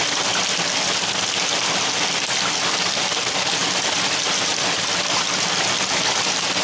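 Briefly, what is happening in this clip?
A thin stream of water trickling and splashing steadily down a mossy rock face, with a river flowing behind it.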